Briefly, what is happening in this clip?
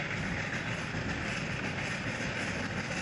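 Victorian Railways J class 2-8-0 steam locomotive J549 running with its train, a steady mix of exhaust and running-gear noise that grows slightly louder as it approaches.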